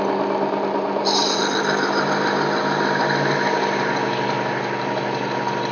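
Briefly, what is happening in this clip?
Work Sharp Ken Onion Edition knife sharpener running, with its Blade Grinding Attachment's abrasive belt.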